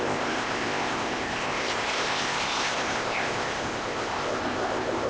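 Ocean surf: a steady rush of waves, with one wave swelling and fading away about one and a half to two and a half seconds in.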